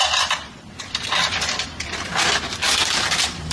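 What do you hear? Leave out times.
Pieces of melting chocolate poured from a crinkly plastic bag into a metal pan, clattering in several short bursts with the bag rustling.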